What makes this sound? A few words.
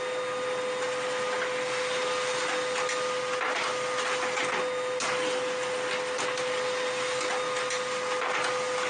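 machine hum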